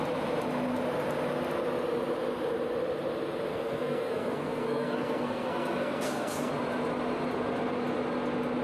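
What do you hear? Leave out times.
A train running along the track.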